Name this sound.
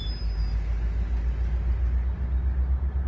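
passenger train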